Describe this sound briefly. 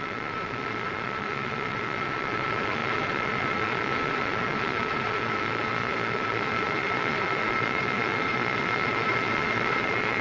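Power-station electrical machinery giving a steady high whine over a hiss.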